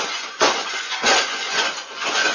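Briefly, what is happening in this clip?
A round wire birdcage being stomped flat underfoot.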